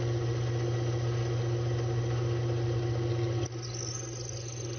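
Bench drill press running steadily with its bit boring a 1/4-inch hole through quarter-inch stainless steel bar. About three and a half seconds in, the tone changes and a high-pitched squeal of the bit cutting the steel sets in.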